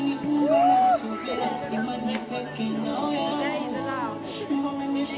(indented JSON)
{
  "title": "AfricanTide, Igglehorst, Dortmund - Sounds of Solidarity...",
  "date": "2017-07-15 15:44:00",
  "latitude": "51.51",
  "longitude": "7.41",
  "altitude": "86",
  "timezone": "Europe/Berlin"
}